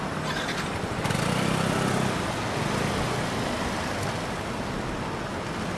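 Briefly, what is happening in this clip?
Road traffic on a city street: car and motorbike engines and tyre noise passing steadily.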